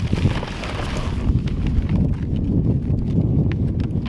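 Sheets of printer paper rustling and shuffling as they are handled and leafed through, the rustle strongest in the first second or so, over a low, gusty rumble of wind on the microphone.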